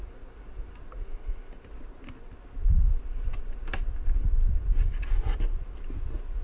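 Clicks and knocks from a 2.5-inch laptop hard drive and a metal SATA drive caddy being worked by hand: first a small screwdriver tightens a screw into the drive. From about two and a half seconds in there is louder low rubbing and bumping as the drive is pressed and seated in the caddy on the desk.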